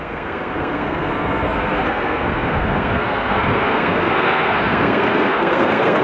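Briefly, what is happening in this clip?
Jet airliner's engines, a steady rush growing louder as the aircraft approaches.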